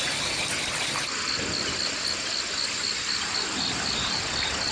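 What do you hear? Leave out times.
Running water trickling steadily.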